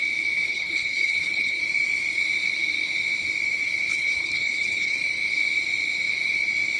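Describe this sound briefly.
Crickets trilling in one steady high tone, unbroken throughout.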